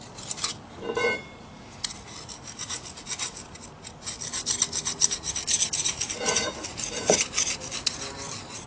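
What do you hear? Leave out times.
Knife blade scraping rust and hardened crud off the steel seal mating surface of a semi truck's axle housing, in quick repeated strokes with short pauses.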